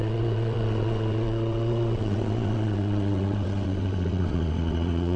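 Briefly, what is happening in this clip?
Turbocharged Suzuki Hayabusa's inline-four engine under way.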